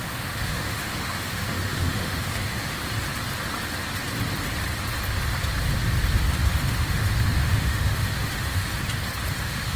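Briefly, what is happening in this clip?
Heavy rain falling steadily.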